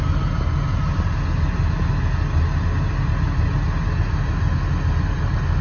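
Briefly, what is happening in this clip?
Fendt 936 Vario tractor's six-cylinder diesel engine running steadily at idle.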